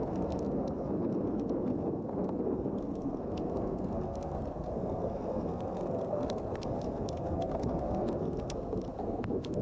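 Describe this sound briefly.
Wind buffeting the camera's microphone in a steady, loud rumble, with raindrops striking the camera in many scattered sharp ticks.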